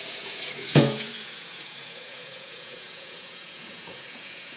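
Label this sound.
water tap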